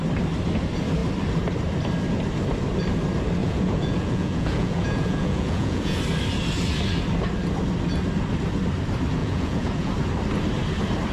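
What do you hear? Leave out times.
Furka Steam Railway train running along metre-gauge track with a steady rumble and wheel-on-rail noise.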